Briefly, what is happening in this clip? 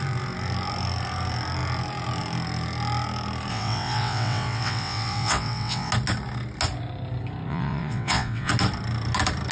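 Two Beyblade Burst spinning tops, one a Phantazus, whirring steadily in a plastic stadium, with sharp clacks as they strike each other and the stadium.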